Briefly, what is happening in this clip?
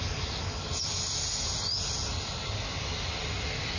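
Passenger coaches rolling slowly past on the rails, with a steady low rumble of wheels on track.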